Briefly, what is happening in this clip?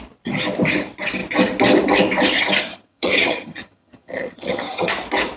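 Metal spoon stirring and scraping against a ceramic bowl, working a glue, baking soda and saline slime mixture; quick repeated scraping strokes with a few brief pauses.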